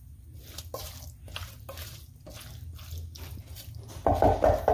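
Silicone spatula stirring wet marinated squid in an aluminium pressure cooker: soft repeated squelches and scrapes, then a louder cluster of knocks and scraping against the pot about four seconds in.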